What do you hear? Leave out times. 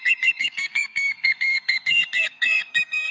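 Osprey calling.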